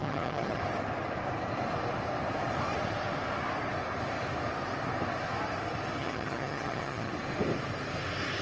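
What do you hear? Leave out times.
Airliner engines running with a steady, loud roar.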